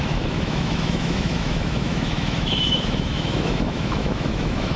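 Steady road and engine noise from a moving vehicle in city traffic, with wind buffeting the microphone. Two short horn toots sound in the traffic, about three seconds in and again near the end.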